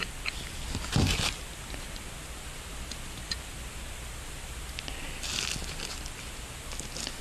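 One sharp metallic click about half a second in, as a flathead screwdriver is twisted against a stuck end plug in the valve bore of a 2002 Honda Odyssey automatic transmission's aluminium valve body. Otherwise quiet, with a few faint clicks and a brief crinkle of plastic sheeting under the gloved hands.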